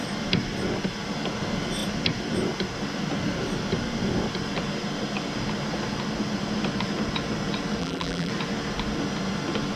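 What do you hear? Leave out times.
Surface grinder running steadily, its wheel and spindle humming while the table carries a steel part under the wheel.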